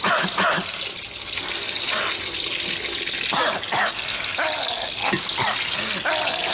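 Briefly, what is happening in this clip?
Water running and splashing, with irregular small knocks and clicks.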